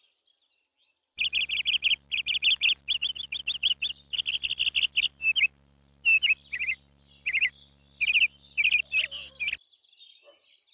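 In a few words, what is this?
bird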